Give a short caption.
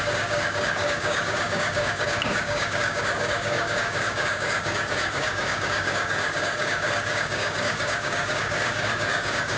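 Workshop machine motor running steadily with a fast, even rattle over a low electrical hum.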